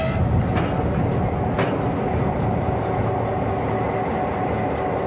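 Montana Rail Link diesel locomotive running steadily as it rolls slowly past with freight cars in tow, a continuous rumble and hum. A couple of sharp clicks from the wheels and track come about one and two seconds in.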